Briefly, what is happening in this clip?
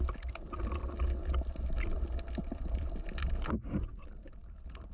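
Sea water sloshing and gushing, with a steady low rumble and many small clicks.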